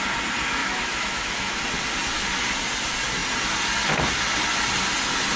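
Steam train drawing to a stop at a platform, with a steady hiss of steam and one sharp knock about three and a half seconds in.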